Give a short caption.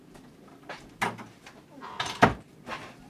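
A few sharp clicks and knocks.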